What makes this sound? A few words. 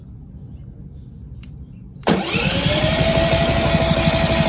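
generator starter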